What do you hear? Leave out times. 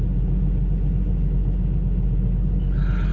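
Steady low rumble of the truck's diesel engine running, heard inside the sleeper cab. Over it come a few short sniffs and a breathy exhale from someone crying and wiping their nose with a tissue.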